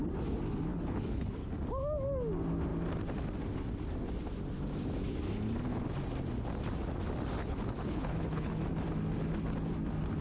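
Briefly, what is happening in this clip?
Yamaha EX Sport WaveRunner's three-cylinder four-stroke 1049cc TR-1 engine and jet pump running at speed, under heavy wind noise on the microphone and rushing water.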